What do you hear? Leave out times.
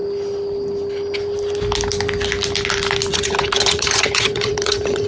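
Crinkly plastic packaging being handled.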